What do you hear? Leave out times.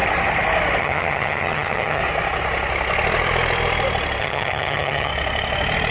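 Pickup truck engine idling as it creeps along towing a race boat on its trailer.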